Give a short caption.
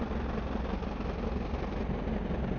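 BR Britannia class steam locomotive approaching at speed and working hard, its rumble growing steadily.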